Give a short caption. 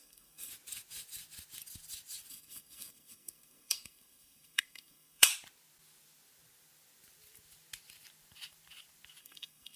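Plastic makeup compacts handled and clicked open, with pressed eyeshadow scraped and crumbled out of its pan by a pointed plastic tool. It is a run of fine crackly scraping and small taps, broken by a few sharp plastic clicks.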